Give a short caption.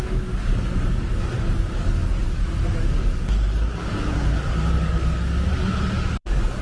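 A KSRTC bus running on the road, heard from inside the passenger cabin as a steady engine and road rumble.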